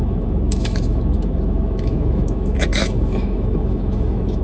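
A few sharp plastic clicks and rustles from handling a car vent-clip air freshener and pulling out its tab, the loudest about three seconds in. Under them runs a steady low hum from the car's idling engine, heard inside the cabin.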